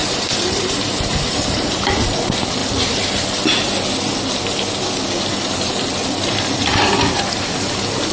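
A ladle or spoon scraping and clicking lightly against the pan as thick curry gravy is served into a bowl. Under it is a steady, faint sizzle from the hot pan just taken off the flame.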